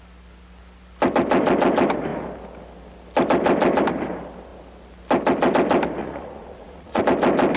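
Submachine gun fired in four short bursts of rapid shots, about two seconds apart, each burst trailing off in echo.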